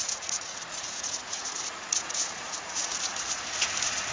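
Long white cane tips tapping and scraping irregularly on a concrete sidewalk as two people walk, over a steady hiss of street traffic that grows a little louder near the end.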